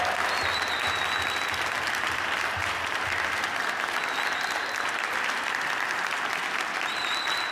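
Concert audience applauding steadily, a dense patter of clapping.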